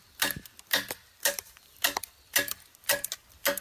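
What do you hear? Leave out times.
Machete hacking at the cut end of a green bamboo culm, trimming it.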